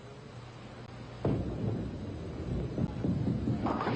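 Bowling ball released onto a wooden lane: a sudden thud about one and a half seconds in, then a low rumble as the ball rolls toward the pins.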